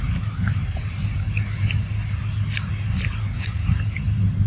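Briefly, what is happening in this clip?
Macaques cracking peanut shells in their teeth and chewing: irregular sharp, crunchy clicks, over a steady low rumble.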